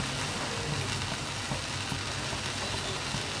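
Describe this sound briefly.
Onion uttapam frying in oil on a hot flat dosa pan, topping side down after the flip: a steady sizzle, with a few light clicks now and then.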